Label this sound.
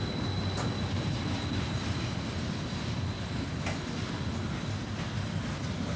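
freight train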